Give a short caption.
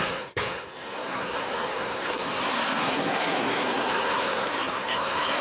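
Surf on a sandy beach: small waves breaking and washing up the shore in a steady rush.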